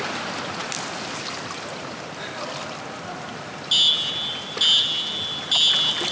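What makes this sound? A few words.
whistle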